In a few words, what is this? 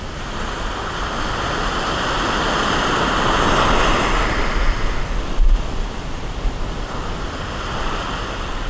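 ocean waves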